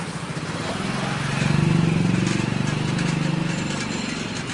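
A motor vehicle engine passing close by: its low, pulsing hum swells to a peak about two seconds in and then fades. Light crackling of a plastic mat being shaken out comes with it.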